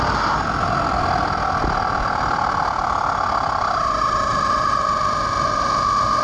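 Rubber screaming chickens jammed into a kei truck's exhaust pipe, blown by the exhaust into one continuous scream over the engine as the truck drives past; the pitch shifts about three and a half seconds in.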